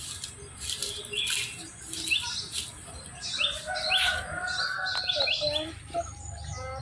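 Birds chirping: short gliding chirps repeated every half second to a second, over a faint steady high-pitched hiss.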